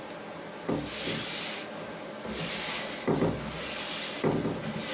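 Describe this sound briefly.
Hands rubbing and pressing wet gummed paper tape down onto watercolour paper on a wooden board, heard as a run of short rubbing strokes.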